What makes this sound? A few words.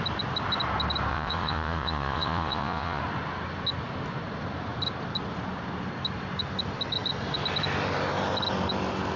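radiation meter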